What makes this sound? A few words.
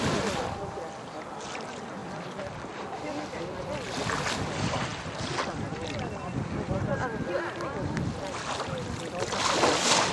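waves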